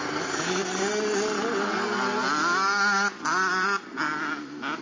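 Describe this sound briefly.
Several motocross bike engines revving hard through a dirt corner, their pitch climbing and falling over and over as the riders open and close the throttle and shift.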